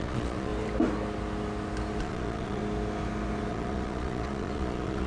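Steady machine hum made of several constant pitches, with one sharp click of small metal parts about half a second in as a fuel pipe is worked into an engine's tank top.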